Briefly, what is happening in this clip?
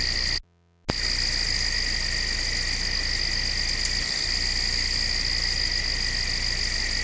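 Insects trilling faintly: a steady high chorus.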